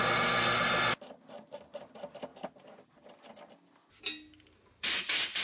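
Electric metal-cutting saw running, its motor stopping about half a second in. A run of light, irregular metal clicks and ticks follows as a tap is worked by hand in a vise, then short hissing bursts near the end.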